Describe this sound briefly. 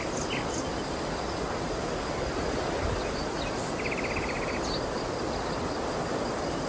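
Open-field outdoor ambience: a steady rushing noise like wind over the field, a continuous high insect trill, and short bird chirps scattered throughout.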